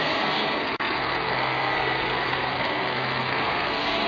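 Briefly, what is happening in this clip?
CNC bridge saw's disc blade cutting into a turning stone cylinder: a loud, steady mix of motor running and grinding.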